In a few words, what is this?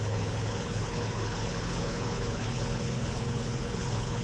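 tractor engine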